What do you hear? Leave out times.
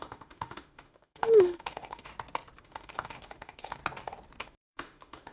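Typing on a MacBook Pro laptop keyboard.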